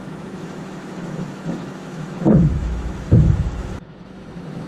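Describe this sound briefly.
Handling noises of measuring and marking inside a wooden boat hull.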